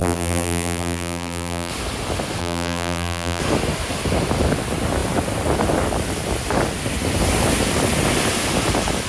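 Ocean surf breaking and foam washing up the sand, with wind buffeting the microphone.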